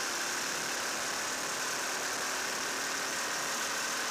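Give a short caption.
Go-kart engine running hard on a lap, its pitch repeatedly rising and falling with the throttle.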